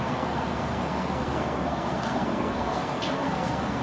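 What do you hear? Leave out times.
A steady low mechanical hum.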